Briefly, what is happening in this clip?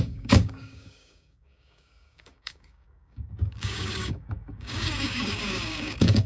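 Cordless impact driver driving screws through radiator brackets into timber behind the wall, in several separate runs with pauses between.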